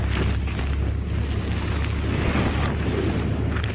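Wind noise on the microphone: a steady low rumble under an even hiss, with a couple of faint clicks near the end.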